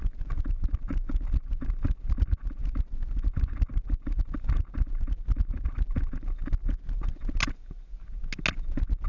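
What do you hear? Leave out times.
Mountain bike ridden fast down a rough dirt forest trail, picked up by a camera on the bike or rider: a constant rumble of wind and tyre noise with dense rattling and knocking from the bike over bumps and roots.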